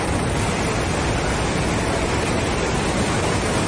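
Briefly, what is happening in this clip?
Rushing water of a snowmelt mountain creek tumbling over rocks and a waterfall pouring through a rock gorge: a loud, steady rush of water.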